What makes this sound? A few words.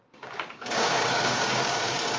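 machine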